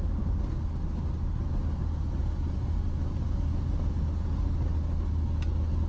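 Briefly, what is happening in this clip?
Car driving on a wet highway, heard from inside the cabin: a steady rush of tyre and road noise with the engine's low drone, and two brief clicks.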